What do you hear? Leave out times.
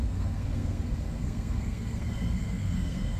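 Scania K230UB single-deck bus under way, heard from on board: a steady low rumble from its five-cylinder diesel engine and the road.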